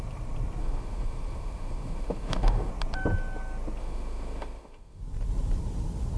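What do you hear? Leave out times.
Car driving, heard from inside the cabin: a steady low rumble of engine and tyres.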